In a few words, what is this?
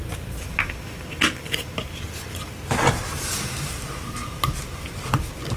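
plastic packaging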